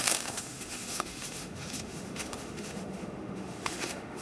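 Trading cards handled and slid out of an opened pack wrapper: a brief crinkle of the wrapper at the start, then soft rustling of the cards with a few faint clicks.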